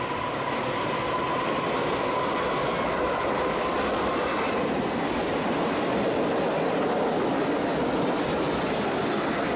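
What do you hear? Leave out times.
Norfolk Southern freight train passing close by, a steady loud rumble and clatter of wheels over the rails as covered hoppers and gondolas roll past.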